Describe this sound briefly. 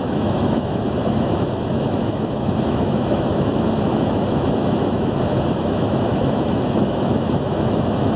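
Steady road noise heard from inside a vehicle cruising at highway speed: an even rushing of tyres and wind with no breaks.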